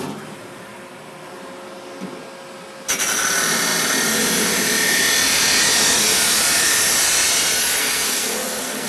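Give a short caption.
Abrasive chop saw with a 20-inch cutting wheel cutting a steel boiler tube.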